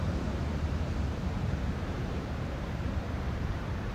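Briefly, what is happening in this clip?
Steady outdoor background noise with a low rumble and hiss: wind blowing across the camera microphone.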